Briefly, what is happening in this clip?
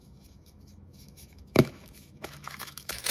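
Plastic and paper wrapping of an L.O.L. Surprise Color Change ball being torn open and crinkled by hand, with many small sharp clicks.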